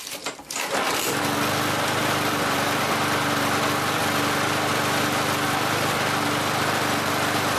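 Briggs & Stratton lawn mower engine starting, catching about a second in and then running smoothly at a steady speed. It no longer surges or pulsates, as its primer carburetor now has a new diaphragm and gasket.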